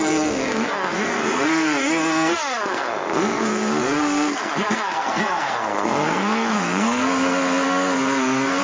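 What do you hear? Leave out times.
Gas chainsaw cutting into a wooden log to rough out a carving, its engine held high and repeatedly dipping and climbing back in pitch as the throttle is eased and reopened in the cuts.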